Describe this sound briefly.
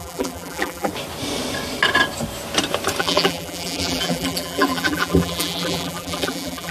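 Small metal engine parts clicking and clinking irregularly as they are handled and fitted together while a Briggs & Stratton lawn mower engine is reassembled.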